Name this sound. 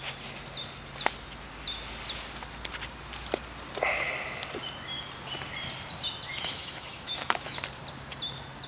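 bird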